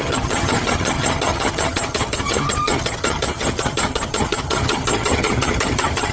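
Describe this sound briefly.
Hydraulic guardrail pile driver hammering a steel crash-barrier post into the ground. The machine's engine is running.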